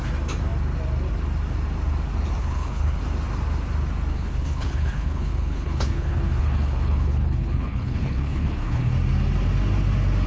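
Scania N270UD double-decker bus's five-cylinder diesel engine running under way, heard from the upper deck as a steady low drone with road noise and a few sharp rattles from the body. The engine note shifts and grows louder about seven and a half to eight and a half seconds in as the bus pulls harder.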